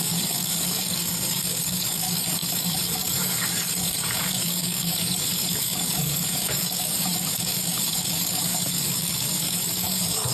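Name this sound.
running tap water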